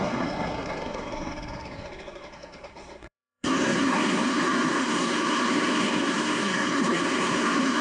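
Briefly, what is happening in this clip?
Colloid mill grinding peanuts into paste, its motor and rotor running with a steady whine and hum.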